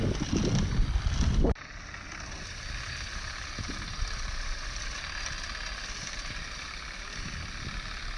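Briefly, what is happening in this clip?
Electric olive shaker running on its pole: a steady motor whine that wavers in pitch, under bursts of low rumble.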